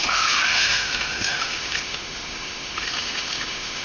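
A hooked crucian carp thrashing and splashing at the water's surface as it is drawn toward a landing net, the splashing strongest in the first second or so. A bird sings a thin whistle in the background.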